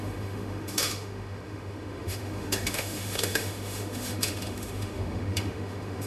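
A metal spoon clinking and scraping against a steel pot while rice is stirred into boiling water, in scattered sharp clinks that come thickest in the middle. A steady low hum runs underneath.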